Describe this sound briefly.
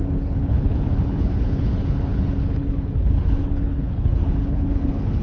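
Volvo B7TL double-decker bus heard from the upper deck.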